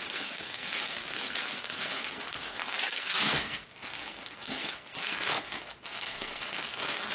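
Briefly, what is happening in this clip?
Clear plastic bag crinkling and rustling as it is worked off a hard-shell carrying case, in irregular bursts with short lulls.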